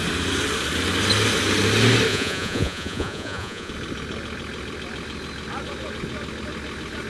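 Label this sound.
car engine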